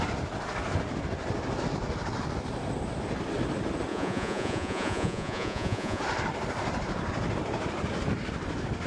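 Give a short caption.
Steady, loud running noise of a steam-hauled passenger train at speed, heard from an open window of one of its cars: the wheels rumble and clatter on the rails throughout.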